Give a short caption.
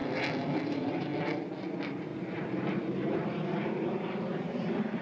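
Jet noise from a Saab JAS-39 Gripen fighter's single afterburning turbofan (Volvo RM12) as it flies its display overhead.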